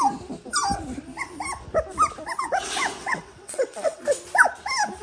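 A litter of 18-day-old Dalmatian puppies crying: many short, high squeaking whimpers that rise and fall, three or four a second and overlapping, with a brief lull partway through. Typical of young puppies unsettled by the stress of being moved.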